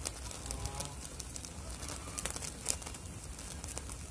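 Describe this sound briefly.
Homemade cat-food-can alcohol stove burning down, with irregular crackles and ticks throughout.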